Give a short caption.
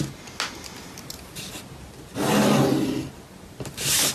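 Pen and plastic plotting triangle handled on a paper nautical chart while a bearing line of position is drawn: a few soft knocks and a sharp click.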